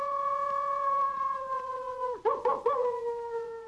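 Coyote howling: a long howl held on one steady pitch, broken about two and a half seconds in by three quick yips, then a long howl that slides down in pitch and fades.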